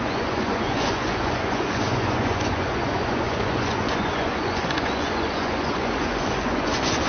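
Hands rustling banana leaves and scraping loose soil on the ground, with a cluster of louder scrapes near the end, over a steady outdoor background hiss.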